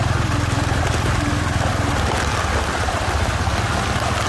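Water swirling and gurgling in an artificial whirlpool, a steady rushing noise over a low hum. A short, louder splash comes a little after two seconds in.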